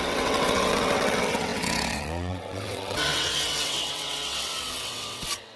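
Petrol two-stroke cut-off saw running at high revs. Its engine note falls about two seconds in, then its abrasive disc grinds into a car's metal bodywork, throwing sparks. The sound cuts off abruptly near the end.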